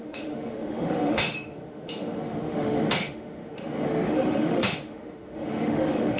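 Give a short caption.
Hand hammer striking hot steel on an anvil, forging a cross-pein hammer head held in tongs.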